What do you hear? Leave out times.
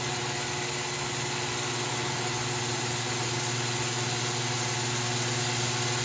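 Steady motor hum at a constant pitch.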